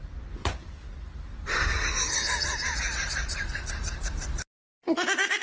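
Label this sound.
hand slap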